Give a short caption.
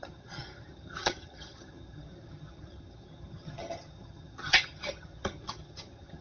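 Paring knife cutting strawberries in half on a plastic cutting board: a scatter of light, irregular taps and clicks as the blade goes through the fruit and meets the board.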